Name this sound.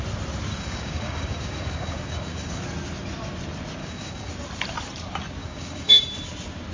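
traffic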